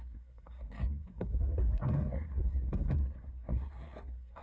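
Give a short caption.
Splashing, knocks and rubbing on a kayak while a white seabass is brought aboard and handled, coming in irregular loud spells after a quiet start.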